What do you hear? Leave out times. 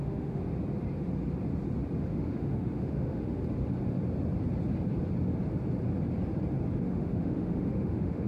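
Steady, low in-cabin drone of an Airbus A319 jet airliner on descent: engine hum and rushing airflow heard from a window seat over the wing, unchanging throughout.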